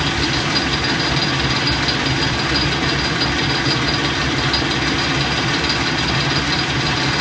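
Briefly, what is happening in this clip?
Metal-turning lathe running steadily with an aluminium alloy piston in its four-jaw chuck: a steady motor and gear hum with a faint high whine. The tool is set for a very light cut and is not yet cutting, so there is no chip noise.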